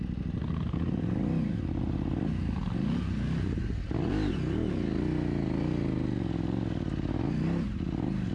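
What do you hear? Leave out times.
KTM 790 Adventure R's parallel-twin engine revving up and down continually as it is ridden off-road, the pitch rising and falling with every throttle change. Occasional knocks and clatter from the rough trail come through over the engine.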